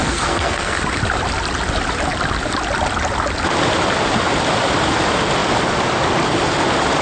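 Shallow stream running over stones, with a boot stepping in the water at the start. About halfway through it changes abruptly to the steady rush of a small waterfall.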